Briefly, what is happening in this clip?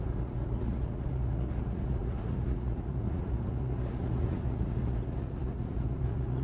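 1996 Kawasaki Ninja ZX-11's inline-four engine cruising at a steady highway speed, one even drone that neither rises nor falls, with wind and road noise over it.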